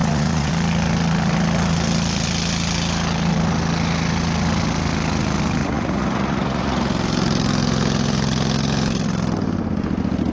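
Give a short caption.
23 hp Kohler engine of a Go-Devil long-tail mud motor running steadily under way, pushing the boat along at speed.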